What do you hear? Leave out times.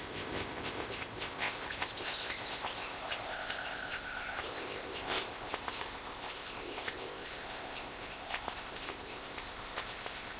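Steady high-pitched insect drone in rural greenery.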